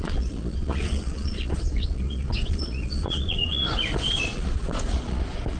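Footsteps on a dirt forest trail at a steady walking pace, about one step every three-quarters of a second, with a small bird chirping several short notes in the middle.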